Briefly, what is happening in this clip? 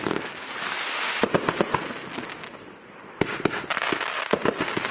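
X-CITE Night Ghost fireworks cake firing: shots going up and bursting with constant crackling and popping.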